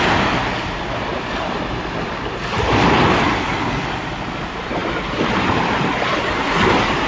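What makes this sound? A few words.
ocean waves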